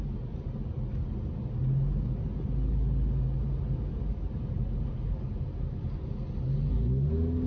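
Car driving on a wet road, heard from inside the cabin: a steady low rumble of engine and tyres, with a brief rising engine note about six and a half seconds in.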